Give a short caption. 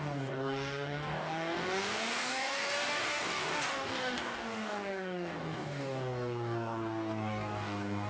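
Turbocharged Honda K24 four-cylinder engine in a Nissan Silvia S15 running hard on a chassis dyno.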